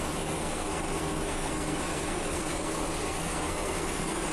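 Cabin noise inside a Mitsubishi-engined bus under way: a steady low engine drone with road noise.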